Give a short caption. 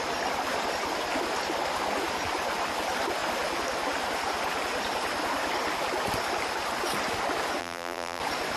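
Steady rushing of a flowing stream, an unbroken wash of water noise, with a faint high steady whine above it.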